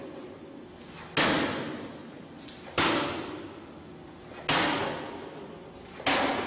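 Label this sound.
axe on glass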